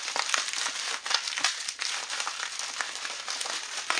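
Plastic bubble wrap crinkling and crackling with many sharp little clicks as it is pulled and unwrapped from a camera lens.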